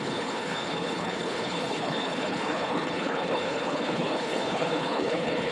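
São Paulo Metro Line 1 train pulling out of the station: a steady rumble of wheels on rail with a few held whining tones, growing gradually louder.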